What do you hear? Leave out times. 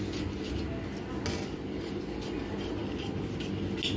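Tailoring scissors snipping through blouse fabric, a run of short crisp cuts at an uneven pace, over a faint steady hum.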